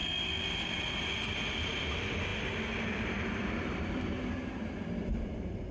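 Stadler FLIRT electric multiple unit running past at speed and pulling away: wheels on the rails and a high whine that sinks slightly in pitch, fading steadily as it recedes.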